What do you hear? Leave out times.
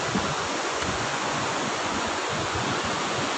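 Sea surf breaking and washing up a sandy beach: a steady, continuous rush of waves.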